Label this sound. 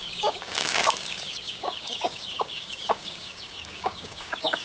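chicken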